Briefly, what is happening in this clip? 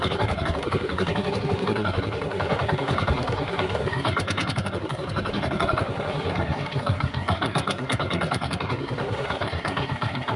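Small fishing boat's engine running steadily.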